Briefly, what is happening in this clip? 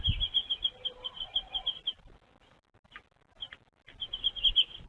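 Small songbirds chirping in quick runs of short, high chirps, in three spells with pauses between.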